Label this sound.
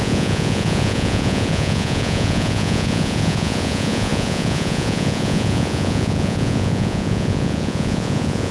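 ocean surf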